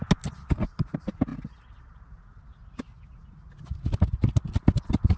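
Rotten wood in a fiberglass boat's transom being knocked and broken loose by hand, making rapid irregular knocks and cracks. The knocking comes in two flurries with a quieter gap in the middle.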